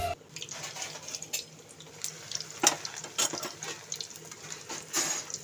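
Raw samosas deep-frying in hot oil in a steel kadhai: a steady sizzle with scattered sharp crackles and clicks.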